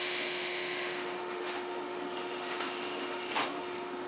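JR 115-series train standing at the platform, letting out a burst of compressed-air hiss that fades over about a second and a half. A few faint clicks follow, then one sharp click about three and a half seconds in, over the train's steady hum.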